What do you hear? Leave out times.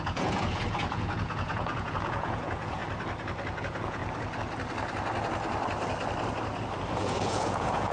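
An old Ford pickup truck's engine running as the truck drives along a gravel lane.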